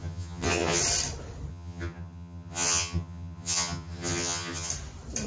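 Hand ratchet wrench clicking in several short bursts of strokes as a bolt is worked loose, with a quick run of clicks about four seconds in.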